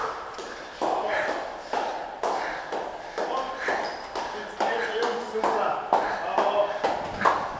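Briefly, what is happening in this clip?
An announcer's voice over loudspeakers in a large hall, echoing and unclear, growing louder through most of the stretch. Under it are a stair runner's breathing and quick footsteps on concrete steps.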